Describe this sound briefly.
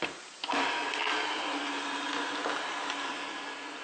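Slow juicer running steadily with a low motor hum.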